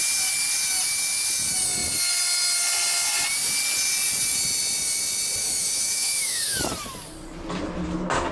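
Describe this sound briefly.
Angle grinder switched on and cutting along the edge of a stone benchtop slab: a steady high whine with a harsh grinding hiss, dipping slightly under load.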